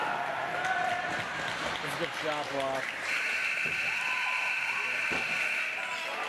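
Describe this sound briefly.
Ice hockey play in a rink: shouting voices and the odd sharp knock of stick or puck.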